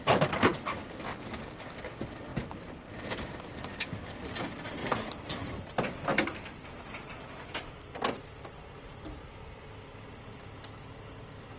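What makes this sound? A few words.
car wreckage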